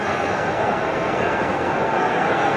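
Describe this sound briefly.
Steady jet aircraft engine noise on an airport apron, an unbroken whooshing hum with a faint whine held on top.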